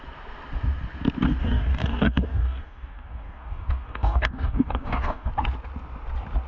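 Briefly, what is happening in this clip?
Fast, high river water rushing around a kayak.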